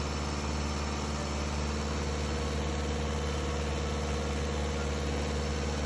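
Carrier reefer unit's diesel engine running steadily just after an oil change.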